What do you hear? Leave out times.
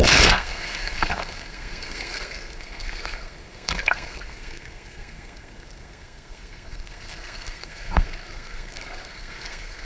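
Sea water sloshing and splashing around a waterproof action camera in the surf.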